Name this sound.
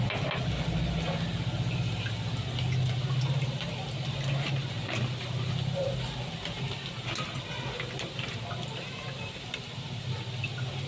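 sizzling food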